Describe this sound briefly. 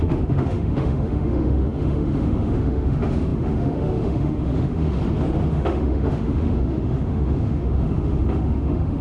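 SNCF X72500 diesel railcar running along the line, heard from inside its driving cab: a steady diesel drone and rumble of wheels on rail, with occasional sharp clicks.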